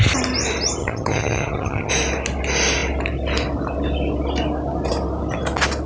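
Birds chirping in the scrub: a string of short, high, repeated calls over a low steady background hum.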